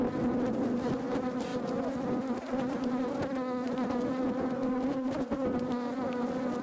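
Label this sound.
honeybees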